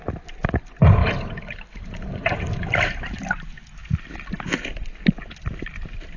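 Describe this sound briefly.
Underwater sound picked up by a diver's camera: water gurgling and sloshing, broken by many sharp clicks and knocks.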